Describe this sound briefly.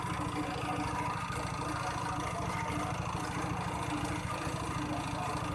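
Small petrol engine running steadily, driving a coffee pulper that is stripping the skins from wet coffee cherries.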